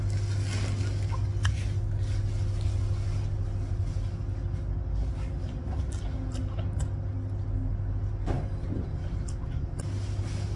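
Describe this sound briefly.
Eating by hand: scattered small smacks, clicks and chewing noises over a steady low mechanical hum.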